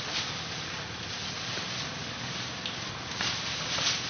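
Dry grass thatch rustling and crackling as a thatch panel is handled and laid over a bamboo frame, with a few louder crackly rustles about half a second in and again near the end, over a steady low hum.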